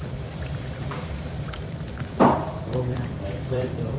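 Beef patties deep-frying in a skillet of oil: a steady sizzle with scattered small crackles and pops. A brief louder noise comes about halfway through.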